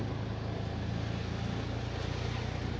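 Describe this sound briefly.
Small engine of a green CNG auto-rickshaw running steadily on the move, heard from inside the cab together with road and wind noise.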